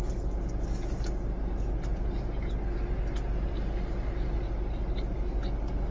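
Steady low rumble inside a car cabin, with faint wet clicks of a burger being bitten and chewed.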